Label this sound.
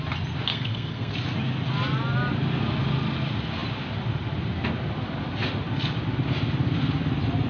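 engine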